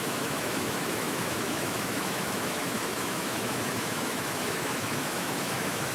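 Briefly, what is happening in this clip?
Shallow rocky stream running, a steady rush of water.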